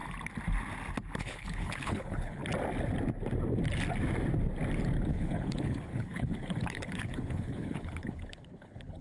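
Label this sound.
rapids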